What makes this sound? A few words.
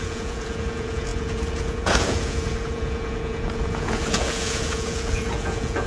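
machinery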